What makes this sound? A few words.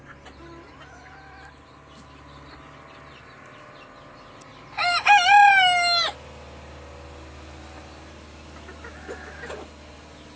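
rooster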